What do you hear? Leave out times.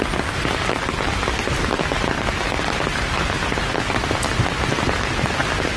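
Steady rain: a continuous hiss dotted with a dense patter of individual drops.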